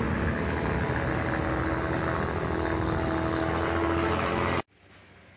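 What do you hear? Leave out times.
Hino 500 truck's diesel engine working hard up a steep climb, loud, its note slowly rising.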